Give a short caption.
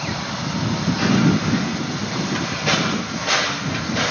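4-8-0 steam locomotive T251 working light engine.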